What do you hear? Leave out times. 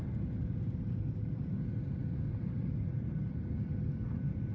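Inside the cabin of an American Airlines Boeing 737 on its takeoff run: the CFM56 turbofans at takeoff thrust over a loud, steady rumble, carrying on through lift-off.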